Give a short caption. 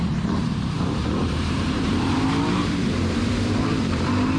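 ATV engine revving under way, its pitch rising and falling again and again as the throttle is worked.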